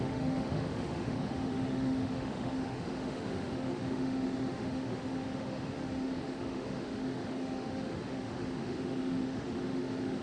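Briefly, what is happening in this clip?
Taiwan Railways Chu-Kuang express passenger carriages rolling past a station platform, a steady running noise of wheels on rails with a steady low hum throughout.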